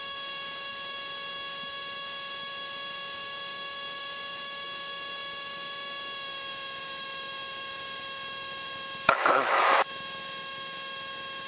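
Steady in-flight drone of a Robin DR400 light aircraft's engine and propeller inside the cockpit, with a steady whine of several even tones over a noise bed. A brief loud burst of noise comes about nine and a half seconds in.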